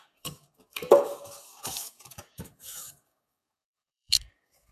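Polystyrene foam packing being lifted out of a cardboard box: a run of short rubs and scrapes with a brief squeak about a second in, then a single knock near the end.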